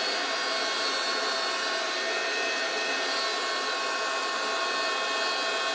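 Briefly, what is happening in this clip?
Electric air pump running steadily while it inflates a chamber of an inflatable boat through its high-flow valve: a constant rush of blown air with a few steady whining tones over it.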